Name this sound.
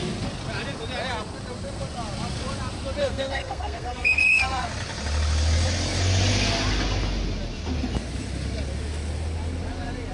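whistle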